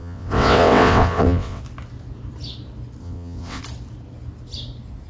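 Fingers pressing and scraping potting substrate around a succulent in a terracotta pot: a rustling, crunching burst of about a second, starting just under half a second in. Faint short high chirps, falling in pitch, come about every two seconds after it.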